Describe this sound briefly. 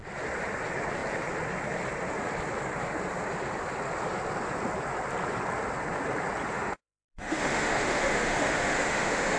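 Waterfalls on a rocky creek rushing steadily, a continuous hiss of falling water.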